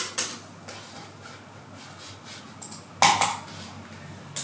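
A few sharp clicks and knocks of hard objects being handled, the loudest a clatter about three seconds in, over a low steady hum.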